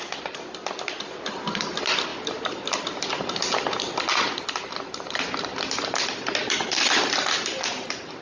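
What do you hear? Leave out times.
Thin plastic water bottle and a sheet of paper crinkling and crackling in the hands.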